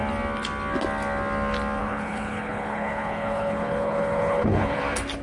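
A steady hum made of several even tones, with a few sharp clicks over it, the loudest about four and a half seconds in. The hum cuts off abruptly right at the end.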